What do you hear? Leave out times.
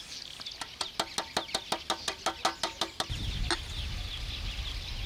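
A box grater shredding a block of cheese in quick strokes.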